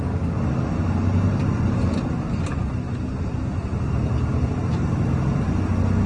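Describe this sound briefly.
Semi-truck's diesel engine and road noise heard inside the cab while driving, a steady low drone.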